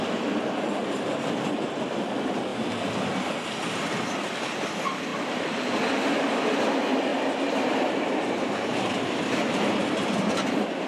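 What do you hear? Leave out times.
A long freight train of open gondola wagons rolling steadily past close by, a continuous loud rumble of steel wheels on rail with clickety-clack as the wheels cross the rail joints.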